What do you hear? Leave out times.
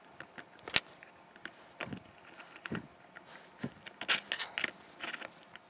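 Irregular small clicks and scrapes of a small flathead screwdriver backing screws out of the weight on a model locomotive's chassis, with the metal parts handled between turns.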